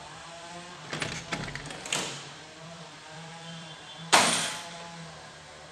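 A wooden interior door being opened: a few clicks and knocks from the handle and latch, then one sharp knock about four seconds in, over a steady low hum.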